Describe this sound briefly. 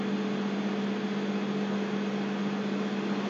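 Steady electrical hum with a constant hiss beneath it, unchanging throughout.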